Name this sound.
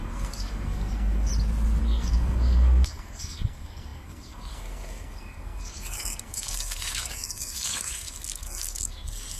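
water pouring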